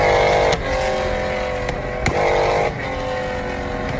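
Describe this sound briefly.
A car drifting, its engine revving up and down while the tyres squeal.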